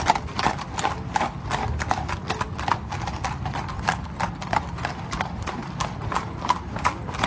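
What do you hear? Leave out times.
Hooves of several horses walking on a tarmac street: a steady, uneven clatter of overlapping hoofbeats.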